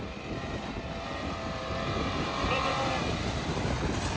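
Toyota Land Cruiser Prado's 4.0-litre V6 engine pulling under throttle as the SUV drives up through snow, its pitch rising slightly in the middle and the sound growing gradually louder as it comes closer.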